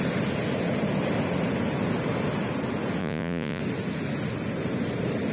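Heavy ocean surf breaking on a beach: a steady rush of waves and washing foam, with no single crash standing out.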